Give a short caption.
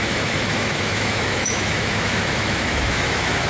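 Heavy tropical rain falling steadily on a corrugated sheet roof, a constant loud hiss of water.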